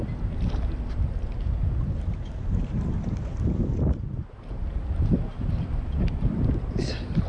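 Gusty wind from an approaching typhoon buffeting the microphone as a heavy low rumble, with short splashy noises now and then.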